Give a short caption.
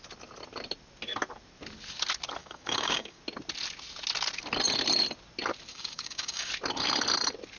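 Paper coffee-sugar sachets being torn open and crinkled, their sugar shaken out through a stainless steel funnel into glass beer bottles: a run of irregular rustling, crackling bursts.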